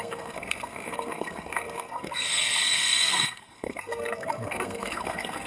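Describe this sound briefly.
Underwater sound of scuba diving.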